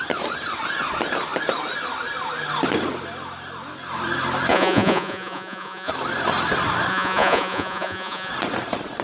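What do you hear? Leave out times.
Fireworks going off in sharp bangs.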